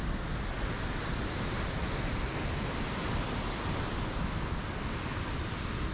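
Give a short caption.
Ocean surf washing steadily onto a sandy beach, with wind buffeting the microphone and adding a low rumble.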